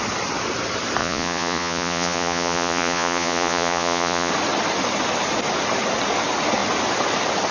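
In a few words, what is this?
waterfall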